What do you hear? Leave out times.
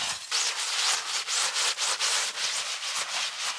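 Snow being worked by hand.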